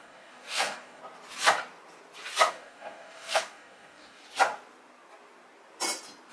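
Global chef's knife slicing through a bundle of garlic chives onto an end-grain wooden cutting board: a crisp cut about once a second, eight cuts in all, the last two closer together.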